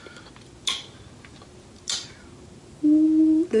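A woman eating, with three sharp clicks about a second apart, then a short hummed "mm" of enjoyment near the end.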